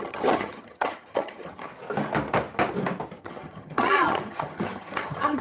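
Toy packaging being torn open: cardboard ripped and plastic wrapping crinkled in irregular rustles and snaps. A brief voice comes in about four seconds in.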